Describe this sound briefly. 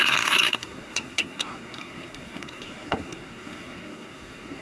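Seasoning sprinkled and rubbed by hand onto a raw ground-beef patty on a wooden board: grains of salt and dry herbs falling as small scattered ticks, with dry rubbing.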